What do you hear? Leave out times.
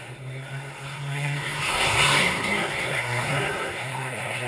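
Stock cars racing around a short oval, engines droning continuously.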